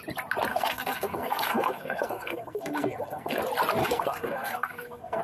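Water splashing and sloshing around a small boat, with scattered light knocks.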